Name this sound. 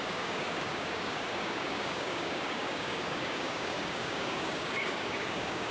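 ocean surf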